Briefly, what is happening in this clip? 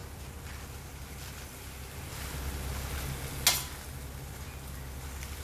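Choy sum greens sizzling in a stainless steel wok while a metal ladle stirs them.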